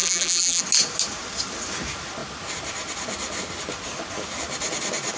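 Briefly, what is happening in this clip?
Castle Art coloured pencil shading on paper, a faint steady scratching and rubbing of the lead.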